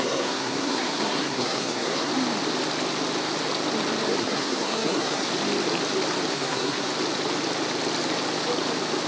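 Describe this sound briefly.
Water of a spring running steadily, an even rushing that does not change.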